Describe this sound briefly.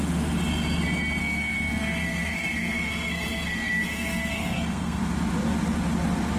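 A diesel multiple-unit railcar approaching slowly and passing close by, its engine running steadily and growing louder.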